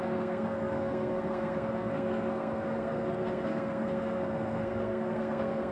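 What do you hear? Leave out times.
JNR 475-series electric train standing at the platform, its onboard auxiliary machinery humming steadily: a few constant tones over an even rushing noise.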